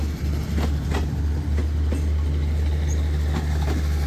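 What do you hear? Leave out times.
A diesel-hauled passenger train passing close by: steel wheels clicking over rail joints as coach after coach goes past.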